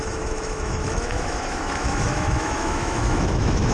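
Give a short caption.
Modified electric scooter's brushless outrunner motor whining as it accelerates.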